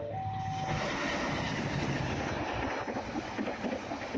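Express passenger train passing close by. The diesel locomotive's horn ends its chord, then holds a single note, within the first second. From about a second in, the locomotive and coaches rush past with loud rolling wheel noise and rapid clatter.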